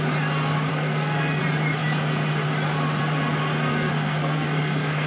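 Road noise inside a car driving at highway speed: a steady low drone over an even rush of tyre and wind noise.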